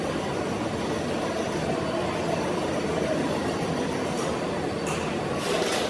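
Steady machine-shop machinery noise, with a few light metal clinks about four and a half to five and a half seconds in.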